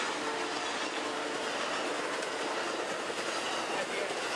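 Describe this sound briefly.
Amtrak passenger train led by GE Genesis P42DC diesel locomotives, sounding its multi-tone air horn in a series of long and short blasts as it approaches.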